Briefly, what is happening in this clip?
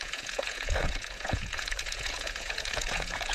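Underwater ambience picked up by a submerged camera over a coral reef: a steady crackling hiss full of small clicks, with irregular low whooshes of water as the diver moves.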